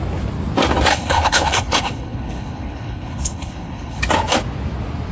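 Small fishing tackle handled in the fingers, giving light clicks and clinks: a quick cluster about half a second in, then a few more later on.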